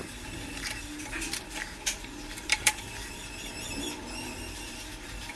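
Light clicks and taps of small tools and phone parts being handled on a repair bench: several in the first half, then only faint room tone.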